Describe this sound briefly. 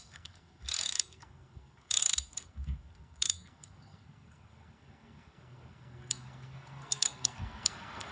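Socket ratchet wrench clicking in short bursts of strokes as a bolt on the motorcycle's frame is turned, with pauses between the bursts.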